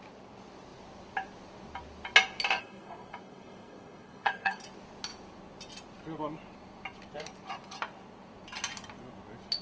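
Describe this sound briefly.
Metal sealing and scraper ring segments of a piston rod stuffing box clinking as they are taken apart and stacked on the work table: a series of sharp, irregular clinks, each with a short metallic ring.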